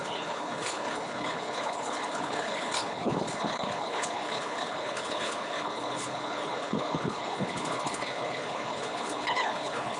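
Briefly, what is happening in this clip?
Steel parts clinking and knocking on a steel workbench, with the clicks of a wrench turning nuts as flat-bar links are bolted to the ladder's steel treads, over a steady machine hum.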